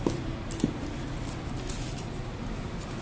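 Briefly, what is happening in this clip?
Flat plastic craft wire being pulled through and knotted by hand.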